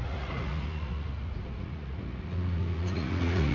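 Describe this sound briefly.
Engines of passing road vehicles, running low and steady.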